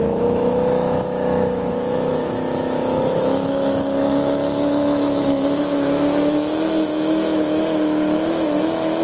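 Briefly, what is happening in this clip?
Diesel pickup truck's engine at full throttle, pulling a sled.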